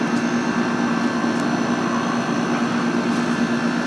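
Steady outdoor background noise: a constant low mechanical hum over an even hiss, with no single event standing out.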